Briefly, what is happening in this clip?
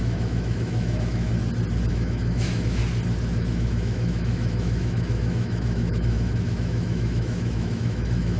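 Steady low machine hum.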